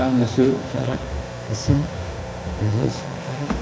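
Steady electrical mains hum with many even overtones, under faint murmured voices.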